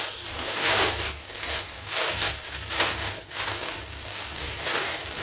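Plastic mailer bag rustling and crinkling in the hands in irregular bursts as it is opened and a folded T-shirt is pulled out of it.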